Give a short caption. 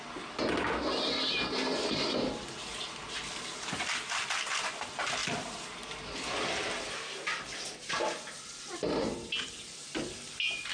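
Clatter and knocks of a steel wok ladle against pans and pots.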